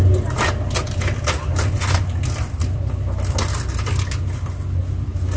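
Palm strips rustling and crackling as they are pulled tight one by one through a woven chair cover: an irregular scatter of short, crisp clicks.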